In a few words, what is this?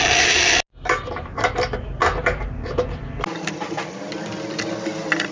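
electric drill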